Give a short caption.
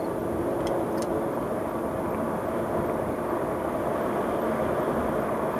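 Car pulling away from a stop, heard from inside the cabin.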